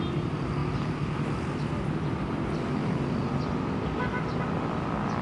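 Steady outdoor background noise, a low rumble like distant road traffic, with a few faint short high tones. It cuts off abruptly near the end.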